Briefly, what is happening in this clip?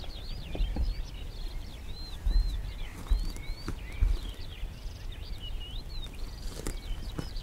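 Spring birdsong from several birds at once: short, high, overlapping chirps and whistled phrases that swoop up and down, with a low rumble underneath.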